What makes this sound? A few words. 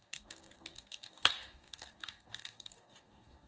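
cookie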